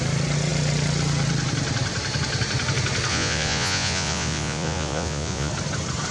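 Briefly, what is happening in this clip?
An engine running steadily with a low hum.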